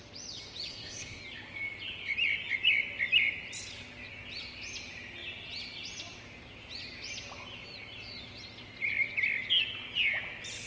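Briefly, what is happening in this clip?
Small birds chirping and twittering in quick clusters of short notes, coming and going in loud spells.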